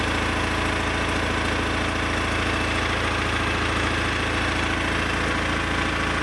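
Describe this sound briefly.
John Deere 318 garden tractor's two-cylinder Onan engine running steadily.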